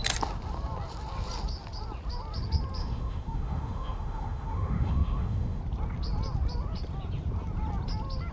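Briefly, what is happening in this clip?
Many short honking calls from waterfowl, mixed with short runs of rapid high chirps from a small bird over a low rumble.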